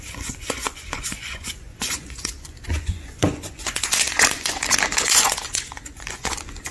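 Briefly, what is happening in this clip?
Foil wrapper of a Magic: The Gathering booster pack crinkling and tearing as the pack is handled and opened.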